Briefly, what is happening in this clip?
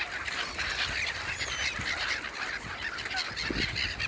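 A flock of Canada geese honking and calling, many short calls overlapping.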